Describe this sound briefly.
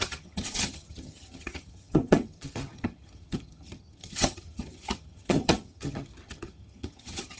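Trading-card boxes and cases being handled on a table: a few separate clicks.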